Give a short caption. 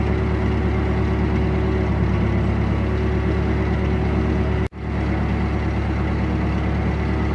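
A narrowboat's diesel engine running steadily under way, a low, even drone.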